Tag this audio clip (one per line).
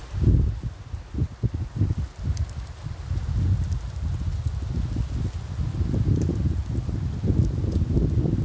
nature
field-recording
forest
wind
soundscape